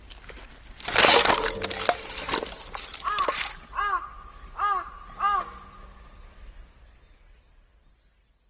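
A loud rustling crunch of dry branches and firewood being handled, followed by a crow cawing four times. The sound then fades out.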